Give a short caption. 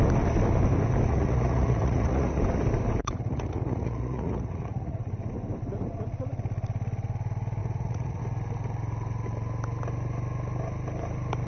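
A motor vehicle's engine running steadily at a low, even pitch.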